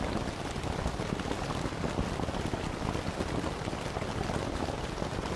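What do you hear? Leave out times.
Steady rain falling on a tent: a dense, even wash of drops that does not let up.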